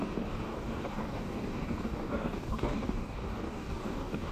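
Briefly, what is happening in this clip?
Mountain bike riding a dirt trail: tyre rumble, rattling and wind buffeting on the chest-mounted camera's microphone, with scattered knocks.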